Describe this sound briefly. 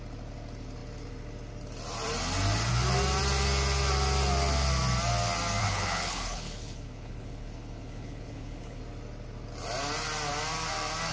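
Truck engine of a boom lift running at raised revs to drive the hydraulic boom.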